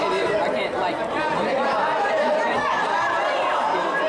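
Many voices talking at once, overlapping into a steady chatter at an even level.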